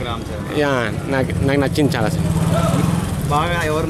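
A motor vehicle engine running as a low, steady drone, a little stronger midway, under men's voices.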